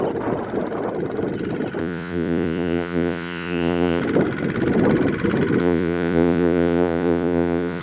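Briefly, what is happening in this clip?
Kubota ZT155 walking tractor's single-cylinder diesel engine running steadily with a rapid knocking beat, working under load as the rice-laden tractor struggles through deep mud.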